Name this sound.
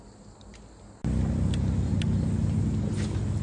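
outboard motor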